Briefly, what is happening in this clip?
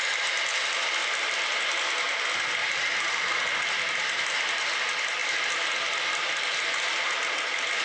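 Percussion trio playing objects on tabletops in a loud, continuous rattling, buzzing texture.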